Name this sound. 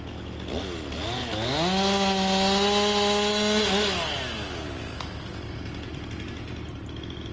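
chainsaw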